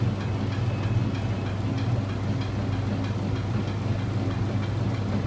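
Magnet-driven flywheel and crankshaft rig running under its small 24 V DC electric motor: a steady low hum with light, regular ticking from the turning mechanism, about three ticks a second.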